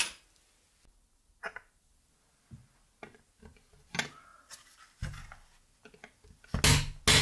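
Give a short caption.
Small painted metal toy-car parts being picked up and set down on a wooden tabletop.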